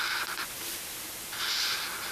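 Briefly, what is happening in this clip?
Chisel-tip permanent marker drawn across paper.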